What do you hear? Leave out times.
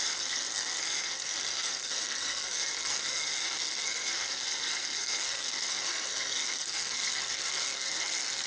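Flux-core wire-feed welding arc from a Forney Easy Weld 140 FC-i, burning continuously while laying a fillet weld on 10-gauge mild steel: a steady, loud, high hiss with no pauses.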